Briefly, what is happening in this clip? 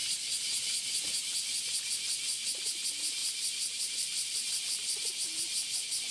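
Loud, steady shrill of a cicada chorus with a fast, even pulse, with a few faint taps from pigeons pecking feed pellets from a hand.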